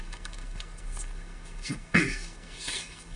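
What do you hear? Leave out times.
Scattered clicks of a computer keyboard and mouse being worked, over a low steady hum.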